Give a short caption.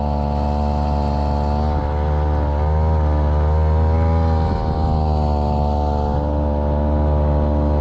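Small grass-trimmer engine driving a long-tail propeller shaft on a boat under way, running steadily with a few brief dips and recoveries in pitch.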